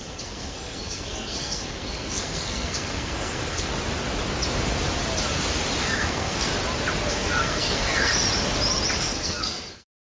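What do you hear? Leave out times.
Outdoor ambience: a steady low background rumble with small birds chirping over it again and again.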